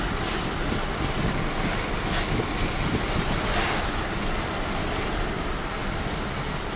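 Steady rush of road and wind noise inside a moving car.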